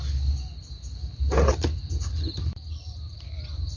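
Leafy plants rustling twice, briefly, as a bunch of freshly picked wild betel leaves (cha plu) is handled among the weeds, over a steady high insect buzz.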